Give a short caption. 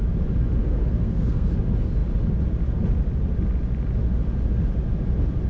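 Steady low rumble inside a Boeing 737-800 cockpit as the airliner rolls out and slows on a wet runway after landing.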